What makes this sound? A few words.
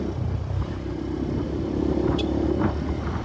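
motorcycle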